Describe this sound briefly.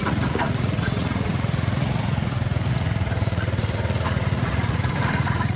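Steady low rumble of a small engine running nearby, with a few light clicks and knocks from a knife on a wooden cutting board.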